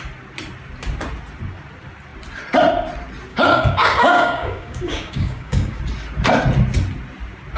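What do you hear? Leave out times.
A dog barking in short, separate barks.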